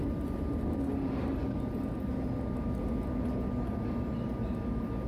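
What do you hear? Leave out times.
Inside a refurbished resistor-controlled electric multiple-unit train on Seoul Subway Line 1 while it runs: a steady rumble of wheels and running gear, with a low hum that slowly drops in pitch and a faint steady high whine.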